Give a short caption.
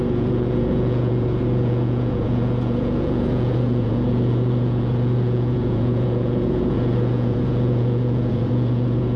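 Riding lawn mower engine running steadily, a constant drone with a strong low hum.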